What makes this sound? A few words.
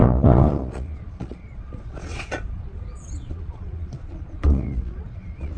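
rug and lid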